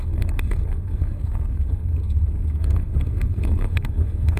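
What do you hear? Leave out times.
Off-road vehicle driving over a rough dirt track, heard from inside the cab: a loud, steady low rumble with frequent rattles and knocks.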